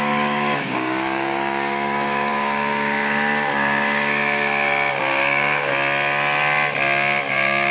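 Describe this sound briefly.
ATV engine held at high revs in a burnout, the pitch rising and falling over and over as the throttle is worked while the rear tires spin on asphalt.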